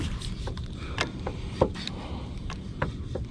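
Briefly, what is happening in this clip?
Steady low rumble on a fishing boat, with scattered sharp clicks and taps from handling a baitcasting rod and reel.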